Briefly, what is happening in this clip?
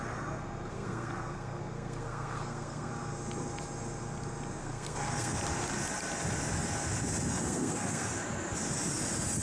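Kintetsu electric train running: a steady hum with a few clicks over the rails, heard from inside.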